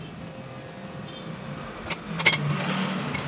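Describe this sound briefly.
Metal tool clinks from a screwdriver working on a scooter's stainless center stand fittings: a few sharp clicks.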